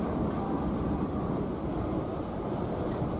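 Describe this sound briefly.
Steady cabin noise inside a Scania K360iB coach at highway speed: a constant rumble of engine and tyres on the road.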